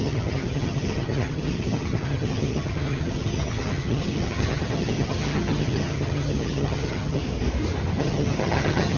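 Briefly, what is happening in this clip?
Freight train covered hopper cars rolling past at speed, wheels clattering over the rail with a steady rumble.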